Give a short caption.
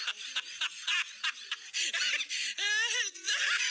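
People laughing hard and shrieking, one burst after another.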